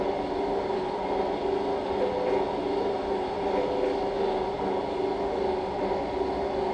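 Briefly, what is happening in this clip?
Steady mechanical hum of operating-room equipment running.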